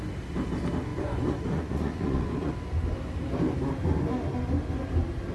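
MTA light rail tram #5033 running along the track, heard from inside the car: a steady low rumble with scattered rail clicks and a faint steady whine.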